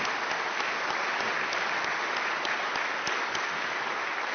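Audience applauding, a dense clapping of many hands.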